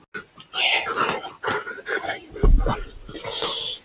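A man speaking softly, close to a whisper, with a low bump a little past halfway and a brief rustling hiss near the end.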